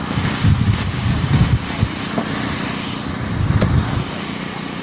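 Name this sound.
wind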